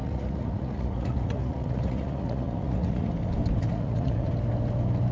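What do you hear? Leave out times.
Tour bus driving through town, heard from inside the cabin: a steady engine and road drone with a faint whine that slowly rises in pitch, and a few light clicks.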